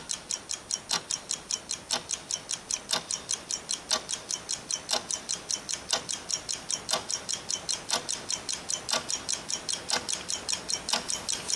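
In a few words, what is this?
clock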